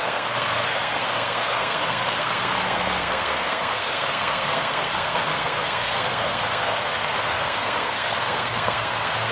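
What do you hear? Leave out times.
Fountain water splashing: thin arching jets falling onto the pool surface and water spilling over the stone rim of the basin, a steady rushing splash.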